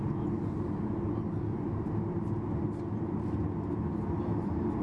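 Steady low rumble inside a Boeing 737-800's cabin as it taxis, its CFM56-7B jet engines running at low thrust.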